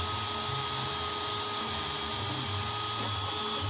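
Cordless drill running at a steady speed, its bit boring into the sheet-metal body panel of a Toro commercial mower with an even whine.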